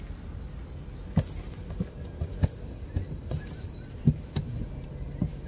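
Irregular low knocks and bumps of a camera being handled against a bamboo nest box, with a small bird's short high chirps that sweep downward, mostly in pairs, in the background.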